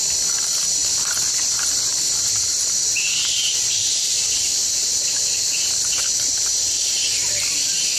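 Steady, high-pitched drone of an insect chorus, with a brief fainter call about three seconds in.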